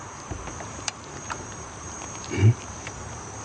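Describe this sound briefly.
Round metal doorknob on a locked door being turned and tugged: a few faint clicks and rattles.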